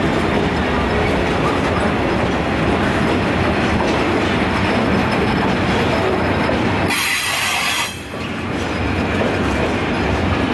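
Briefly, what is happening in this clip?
A long freight train's covered wagons rolling past close by: a steady rumble of wheels on rail, with knocks as the wheels cross rail joints.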